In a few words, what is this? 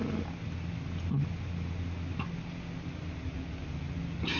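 laughter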